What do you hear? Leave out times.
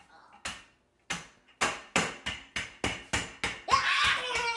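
Wooden rolling pin pounding Oreo cookies in a plastic zip-top bag on a wooden cutting board, crushing them into crumbs.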